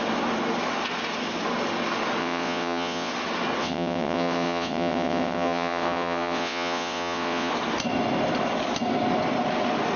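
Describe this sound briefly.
CNC drop (die) forging hammer striking a red-hot workpiece in its die, a series of sharp metal blows at uneven spacing over steady shop machinery noise.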